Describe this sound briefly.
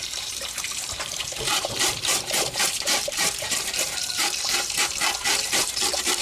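Tap water running into a steel sink while a box grater scrapes scales off zander (pike-perch) in quick, regular strokes.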